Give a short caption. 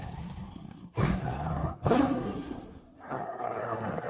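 Raccoons chittering and squealing in a rapid string of short, high calls.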